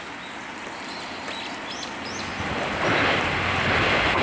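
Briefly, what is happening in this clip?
Diesel train passing on jointed track.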